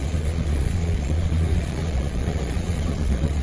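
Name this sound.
freight train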